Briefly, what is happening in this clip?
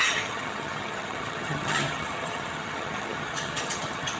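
A few light clinks and knocks of kitchenware.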